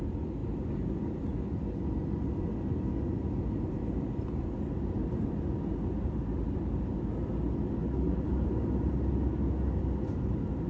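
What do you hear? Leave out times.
Airbus A320-232 cabin noise heard from a window seat over the wing: a steady drone of its IAE V2500 engines and rushing air, with a faint steady tone.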